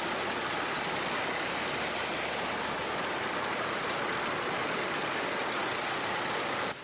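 Tor air-defence missile vehicle on its tracked chassis driving past close by: loud, steady engine and track noise. The sound drops out sharply for about half a second near the end.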